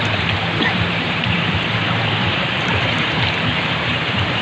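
Swollen, fast-flowing river rushing steadily, with a faint low hum beneath it and one light click about a second in.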